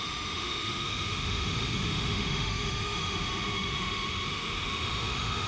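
GEPRC CineLog 35 FPV drone's brushless motors and propellers whining at a steady throttle in flight, a high buzzing whine that holds one pitch.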